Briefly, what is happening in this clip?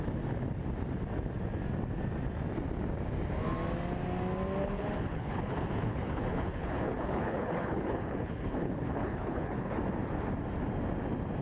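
Motorcycle at speed: a steady rush of wind over the microphone.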